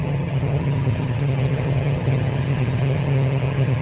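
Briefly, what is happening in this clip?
Komatsu excavator's diesel engine and hydraulics working a clamshell grab, a steady low drone with a held mid-pitched whine.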